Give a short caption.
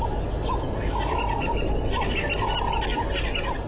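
Outdoor animal chorus.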